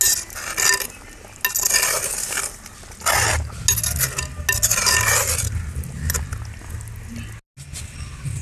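A ladle stirring and scraping around a clay pot of bubbling sardine curry, in a series of short scrapes over a low steady hum.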